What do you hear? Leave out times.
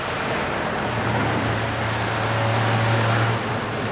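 A van's engine running on the road with tyre and traffic noise.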